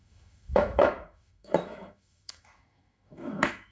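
Glass perfume bottles being handled and set down on a hard surface: a few knocks and clinks, two sharp ones close together about a second in, then lighter ones.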